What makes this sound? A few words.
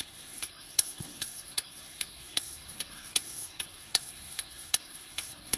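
clock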